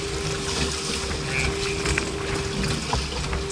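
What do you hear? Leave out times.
Sounds of a small fishing boat at rest on open water: a steady hum, water lapping at the hull, and wind buffeting the microphone.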